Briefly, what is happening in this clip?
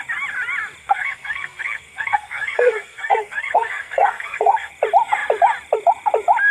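Overlapping rail calls from a combined bird-call recording of white-breasted waterhen, watercock and a tikusan crake.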